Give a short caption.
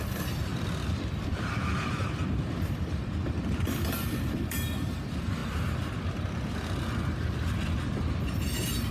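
Freight train of covered hopper cars rolling steadily past, a continuous low rumble with clicking of wheels over rail joints.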